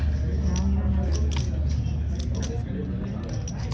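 Playing cards being flipped, tossed and squeezed on a felt table, making small scattered clicks and rustles over a steady low room hum and faint background voices.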